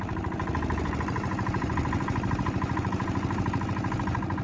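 Single-cylinder diesel engine of a small wooden boat running steadily with a rapid, even chugging knock as it drives the boat through the water.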